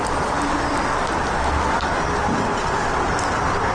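Wind buffeting the camera microphone: a steady low rumble with a few faint clicks.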